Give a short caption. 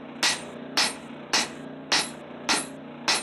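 Hand hammer striking red-hot steel on an anvil while forging a knife blank's handle closed.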